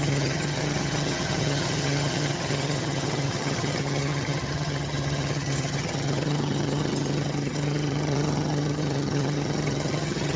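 Honda motorbike's engine running while riding, its note shifting about six seconds in.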